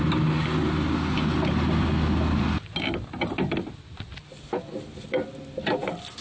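A steady low rumble for about three seconds, then a run of uneven metal clicks and knocks as a new stabilizer link's threaded stud is worked into its mount on the front suspension.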